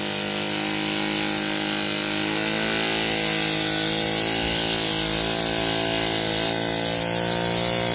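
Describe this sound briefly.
Gasparin G24 CO2 model engine running and spinning a small plastic propeller, making a steady high buzz.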